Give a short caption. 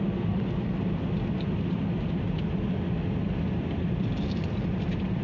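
Steady road and engine noise of a moving car, heard inside its cabin.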